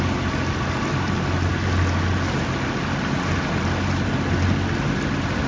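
Small tiller-steered outboard motor running at a steady pace as the fishing boat moves off, a constant low drone with water rushing along the hull.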